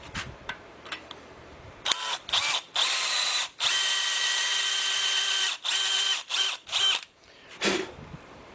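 Electric drill driving a Time-Sert (Big-Sert) countersink cutter into an oversized bolt hole in a Willys L-head engine's cast-iron block. The drill runs in several short bursts, then one steady run of about two seconds, then more short bursts, and stops about seven and a half seconds in.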